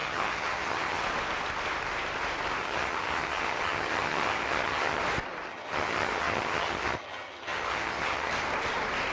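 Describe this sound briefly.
Audience applauding: a large crowd of children and adults clapping steadily in a hall, loud and dense.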